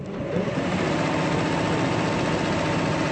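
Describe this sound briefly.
Tajima multi-needle embroidery machine running steadily as its needles stitch into fabric.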